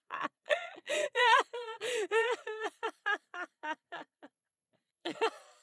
Sound effects > Human sounds and actions
Title: Happy Fun Laugh – Real Voice (No FX) Description: A natural, joyful human laugh recorded with warmth and clarity. Captured using a RØDE NT1 microphone, Focusrite Scarlett interface, and recorded in Adobe Audition, with no added effects.